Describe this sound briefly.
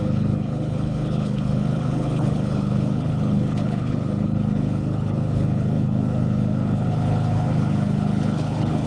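Husqvarna ride-on lawn mower's engine running steadily under load while its deck cuts long grass.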